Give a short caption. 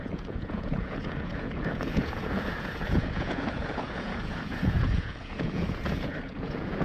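Mountain bike rolling fast down a dry dirt trail: tyres running over the dirt and irregular low thumps as the bike hits bumps, under heavy wind buffeting on the microphone.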